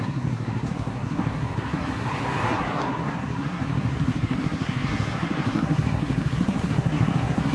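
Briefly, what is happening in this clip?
2011 Yamaha YZF-R125's single-cylinder four-stroke engine with a Leo Vince L SBK exhaust idling.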